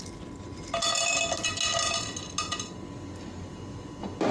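Whole spices (cardamom pods, peppercorns, cloves, cinnamon, bay leaf) tipped from a glass bowl and clattering into a metal pot of oil, a quick run of small hits with a light ringing for about two seconds. A second short clatter comes near the end.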